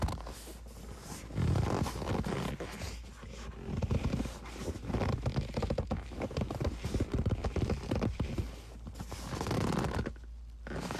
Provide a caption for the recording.
Sound effects > Vehicles
Leather Car Seat Handling
Leather seat in a Jeep Wrangler Sahara. Sound of leather chair being handled, rubbed, stretched, etc.
auto, automobile, car, chair, interior, leather, seat